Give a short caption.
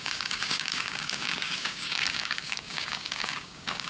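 Thin plastic bag crinkling as it is handled and packed, with irregular rustles and a few sharp crackles.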